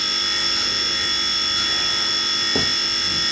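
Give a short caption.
A steady electrical buzz with a high-pitched whine.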